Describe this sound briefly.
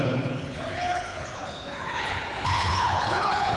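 Basketball game in a gym: a ball being dribbled on the hardwood court, repeated thuds, amid the voices of players and spectators echoing in the hall.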